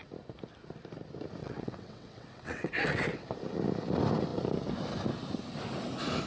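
A person sliding belly-down over packed snow, a rough scraping hiss that gets louder from about two and a half seconds in as she comes closer.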